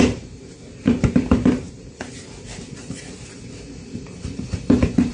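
Hands handling a plastic wipes tub, pressing on its snap-on lid. Two short bursts of rapid plastic clicking and rattling, about half a second in and again near the end.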